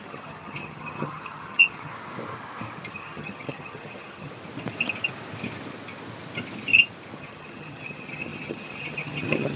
The sound of wind in the vegetation and an old metal signpost announcing the name of a vine field.